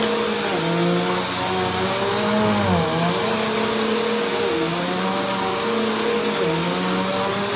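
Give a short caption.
Bagless upright vacuum cleaner running over carpet.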